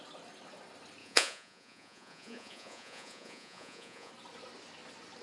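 A single sharp click or knock about a second in, dying away quickly, over faint steady hiss.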